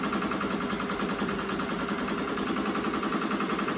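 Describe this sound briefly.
Ricoma MT-2002-8S multi-needle embroidery machine stitching at speed: a steady, rapid clatter of needle strokes.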